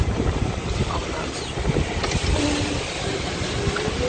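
Wind buffeting the microphone through an open car window, an uneven low rumble.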